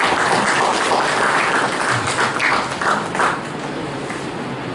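Audience applauding in a hall, dying away after about three and a half seconds with a few last claps.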